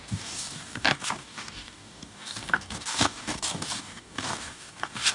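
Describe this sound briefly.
Sheet of origami paper being folded and creased by hand: irregular crinkling and rustling.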